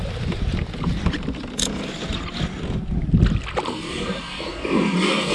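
Low wind rumble on the microphone over sloshing water, with a hooked bass splashing at the surface beside a kayak toward the end.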